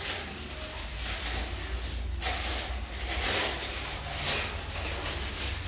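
Plastic packaging and gloves crinkling and rustling in several bursts as sterile supplies are unwrapped and handled, over a steady low hum.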